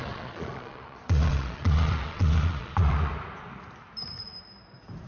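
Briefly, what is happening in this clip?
A basketball being dribbled on a hall floor.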